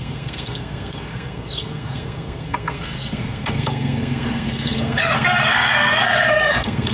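A rooster crows once, a single call of under two seconds starting about five seconds in. Beneath it are a steady low hum and a few light clicks.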